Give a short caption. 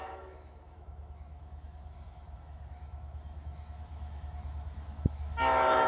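Diesel freight locomotive's air horn blowing as the train approaches.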